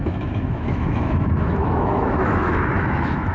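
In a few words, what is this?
freight train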